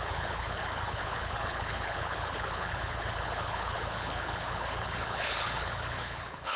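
Steady rush of a shallow mountain stream running over rocks. Near the end this gives way to two heavy breaths from a man out of breath on the climb.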